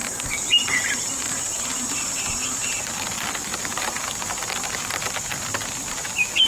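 Outdoor ambience in light rain: a steady high-pitched insect drone, two short bird calls about half a second in and near the end, and faint scattered ticks of raindrops.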